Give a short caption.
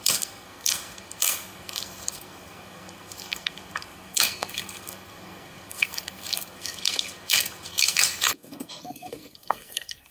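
Hands pressing, squeezing and poking jelly-like slime. Sharp single pops and clicks come first.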